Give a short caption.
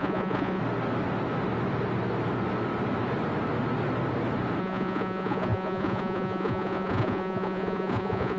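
Loud, steady machinery noise of a ship's engine room, with engines and pumps running and several steady hum tones over a broad rush.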